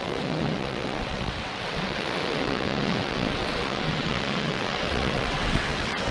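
Surf breaking and washing on a pebble shore, with wind buffeting the microphone.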